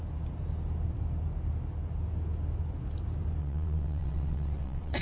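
Steady low rumble of a car's engine and tyres heard from inside the cabin while driving on a motorway, with a short burst of sharp sounds near the end.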